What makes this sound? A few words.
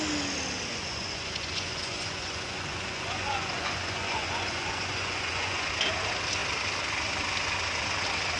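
crane engine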